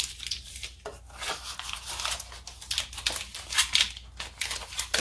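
Paper wrapping of a shampoo bar being unfolded and folded by hand, crinkling and rustling in short, irregular crackles.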